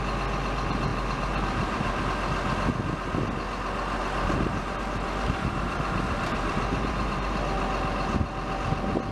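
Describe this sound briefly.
Diesel engine idling steadily.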